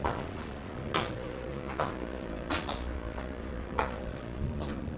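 Light knocks and clicks, six of them at irregular spacing about a second apart, over a steady hum.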